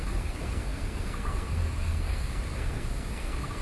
Taipei Botanical Garden - Hot and humid afternoon
Hot and humid afternoon, in the Botanical Garden, Sony PCM D50 + Soundman OKM II
Zhongzheng District, Taipei City, Taiwan, 13 September 2013